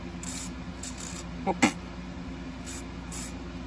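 Aerosol can of PB Blaster penetrating oil spraying in several short bursts onto the rusty coil-spring retaining nut and clip, soaking it so the nut will loosen.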